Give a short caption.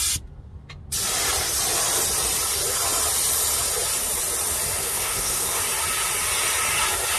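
Airbrush spraying heavily thinned enamel paint.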